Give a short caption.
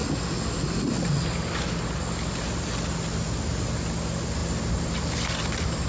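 Light rustling and brushing of leaves and branches.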